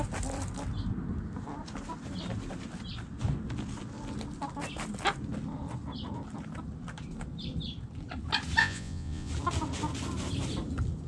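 A flock of backyard hens clucking softly and intermittently, with scattered scratching and scraping clicks as they dig and dust-bathe in dry dirt.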